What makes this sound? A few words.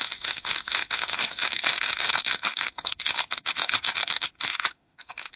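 slime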